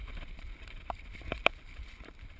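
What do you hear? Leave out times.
Mountain bike ridden fast down a rough forest trail: tyres rumbling over stones and dirt, and the bike clattering and rattling over bumps, with wind noise on the microphone.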